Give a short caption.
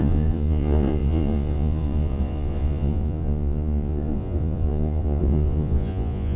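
Seoul Subway Line 2 electric train running on its rails, heard from inside the car: a steady low rumble of wheels on track with occasional clacks.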